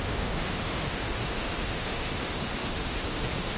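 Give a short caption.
Steady pink noise test signal from a Burosch AVEC audio-video reference test pattern.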